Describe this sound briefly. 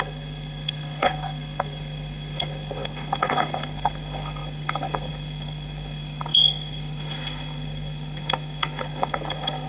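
Handling noise from mini markers and their case.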